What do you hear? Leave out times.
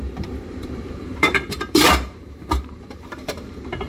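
Metal saucepans and lids clanking and knocking against each other and the shelf as they are moved and stacked in a cupboard. The knocks come irregularly.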